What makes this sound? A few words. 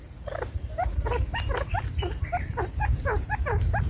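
bird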